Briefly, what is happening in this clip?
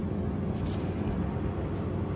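Open soda vending machine humming steadily, a faint held tone over a low machine drone, with a few faint light ticks.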